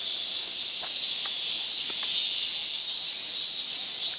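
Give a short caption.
A loud, steady chorus of summer insects: a continuous high buzzing drone.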